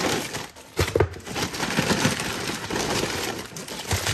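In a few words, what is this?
plastic packaging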